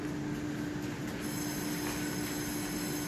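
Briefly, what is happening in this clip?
TRA EMU3000 electric multiple unit standing at the platform with its doors open, its onboard equipment giving a steady hum.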